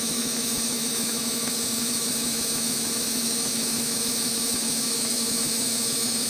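TIG welding arc on a stainless steel exhaust manifold runner: a steady buzzing hiss that holds even throughout.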